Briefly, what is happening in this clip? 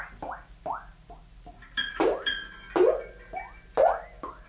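Free-improvised percussion from a drum duo: short struck notes at irregular intervals, each sliding quickly upward in pitch.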